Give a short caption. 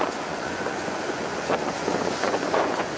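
Strong wind buffeting the microphone on the open deck of a ferry at sea, gusting unevenly and mixed with the rush of the sea, over a low steady hum.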